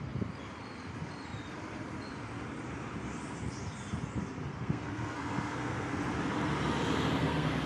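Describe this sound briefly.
Steady road and traffic noise heard from a ride on an electric motorcycle through city streets, with wind on the microphone.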